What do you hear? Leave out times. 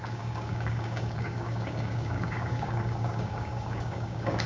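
Thin fish curry (macher jhal) with katla pieces quietly bubbling at the boil in a wok.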